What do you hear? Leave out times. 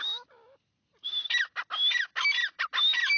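Grey francolin calling: long runs of loud, rapidly repeated notes.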